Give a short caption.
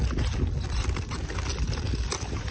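Leaves of sea kale plants rustling and brushing as a gloved hand pushes in among them to pick the shoots, with a few sharp snaps, over a steady low rumble of wind on the microphone.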